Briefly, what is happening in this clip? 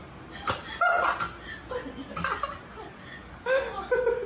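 A person laughing off-camera in several short bursts of giggles and chuckles.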